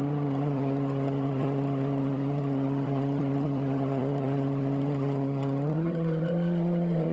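Car engine held at high revs during a burnout while the tyres spin and smoke. The engine note is steady, then climbs in pitch about six seconds in.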